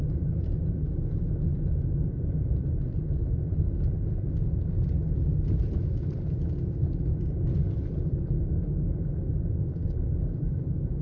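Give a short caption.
Steady low rumble of a car's engine and tyres heard from inside the cabin as it drives.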